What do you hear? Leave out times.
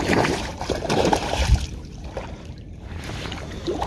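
A hooked pike thrashing at the water's surface, splashing in irregular bursts.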